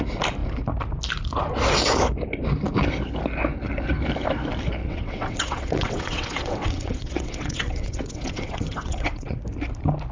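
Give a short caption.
Close-miked eating of spicy mixed noodles (bibim guksu).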